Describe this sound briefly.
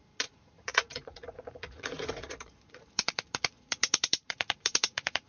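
Hammer blows on a steel punch driving the old handle wood out of the eye of a tomahawk head clamped in a vise, metal striking metal. The first strikes are spaced and uneven, with a faint ring after them.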